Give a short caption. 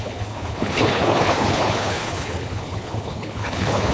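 Sea waves breaking on the shore at night.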